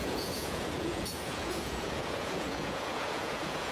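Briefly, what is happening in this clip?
Freight train cars rolling past at speed: a loud, steady rumble and clatter of steel wheels on the rails, with a few brief dips in the noise.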